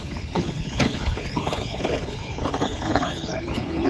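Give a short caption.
Outdoor ambience of background voices chattering, with small birds chirping high overhead and a few scattered clicks or knocks.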